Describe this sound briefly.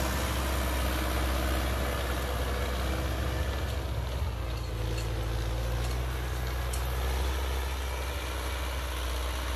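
Belarus 925 tractor's diesel engine running steadily under load as it drives a rotary tiller through dry soil.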